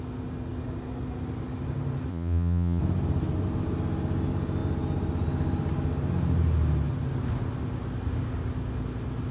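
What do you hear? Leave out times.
City bus engine and drivetrain heard from inside the passenger cabin, running with a steady low rumble.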